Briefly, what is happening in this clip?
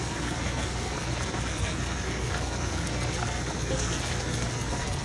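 Chicken curry simmering in a frying pan, bubbling steadily.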